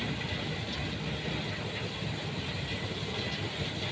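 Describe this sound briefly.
Stone crusher plant running: a steady, dense rattling clatter of rock and machinery that does not let up.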